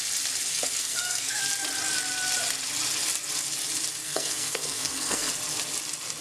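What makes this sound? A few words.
frying food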